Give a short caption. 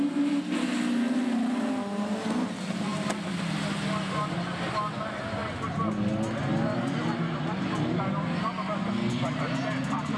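Several autograss racing car engines.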